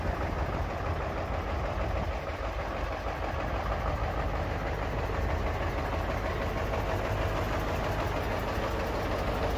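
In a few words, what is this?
truck engine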